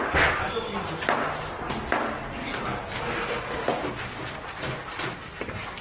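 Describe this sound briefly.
Kitchen knife chopping cucumber on a cutting board.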